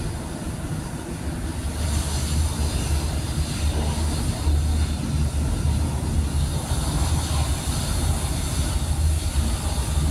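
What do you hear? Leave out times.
Inside a St. Louis MetroLink light-rail car.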